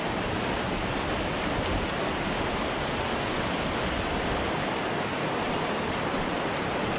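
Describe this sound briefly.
Fast-flowing river rushing over rocks and gravel, a steady, even wash of water noise, the river running high with snowmelt.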